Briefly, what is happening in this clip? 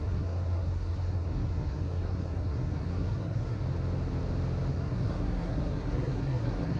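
Cessna 150's four-cylinder Continental O-200 engine and propeller running steadily in flight, heard from inside the cabin as a loud, even drone with a hiss of air above it.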